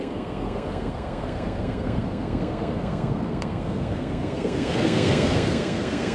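Ocean surf washing in around the feet, with wind buffeting the microphone; a wave breaks close by about four and a half seconds in, the loudest moment.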